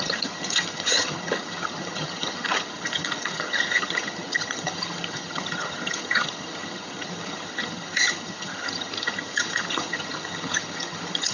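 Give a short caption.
A person eating close to the microphone: chewing and biting, with scattered clicks and smacks.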